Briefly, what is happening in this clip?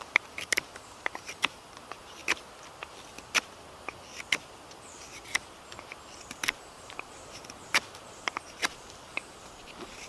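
Knife blade carving a wooden stick into a fork.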